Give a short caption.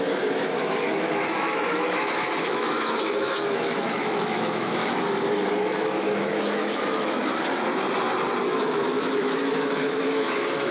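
Field of late model stock cars racing on a short oval, their V8 engines making a loud, steady drone whose pitch rises and falls as they go around.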